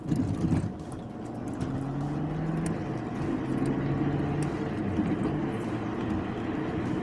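Car engine and tyre noise heard from inside the cabin while driving at steady low speed.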